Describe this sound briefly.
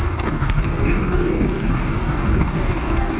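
A 45 mm gauge garden-railway train running along the track, heard from a camera riding on it: a steady rolling rumble from the wheels on the rails, with a constant hum running under it.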